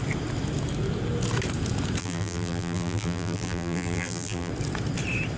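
Baby monkey sucking at a small milk carton held to its mouth: scattered small clicks and smacks with a crinkle of the packaging, over a steady low hum.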